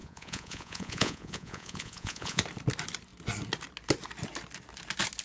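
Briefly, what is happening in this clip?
Plastic bag rustling and crinkling in quick, irregular crackles as a small dog burrows and climbs about inside it among rolls of wrapping paper.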